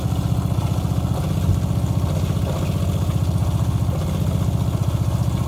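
Campervan 12-volt diaphragm water pump running with a fast, even pulsing, pumping the freshly plumbed water system up to pressure for a leak test. A brief thump near the end.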